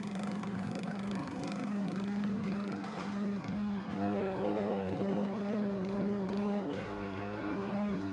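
Remote-control lawnmower's small gasoline engine running steadily with a constant drone. From about four seconds in, a wavering tone rises and falls for a couple of seconds before the sound settles back to steady.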